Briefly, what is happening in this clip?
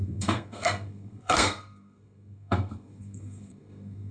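A small kitchen knife cutting through a guava, with sharp knocks of the knife and fruit against a stone countertop.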